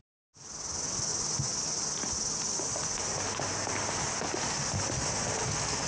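Footsteps of two people walking on asphalt, irregular sharp steps, over a steady high-pitched chorus of insects.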